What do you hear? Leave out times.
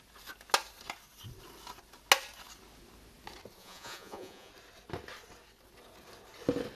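Hard plastic toy dollhouse handled by hand: scattered clicks and knocks of plastic, with light rustling and crinkling between them.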